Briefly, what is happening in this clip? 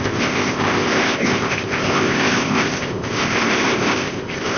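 A plastic courier mailer bag being handled and cut open, rustling and crinkling with scattered sharp clicks. The crinkling grows louder and busier in the latter part as a garment in a clear plastic cover is pulled out. A faint steady hum sits underneath.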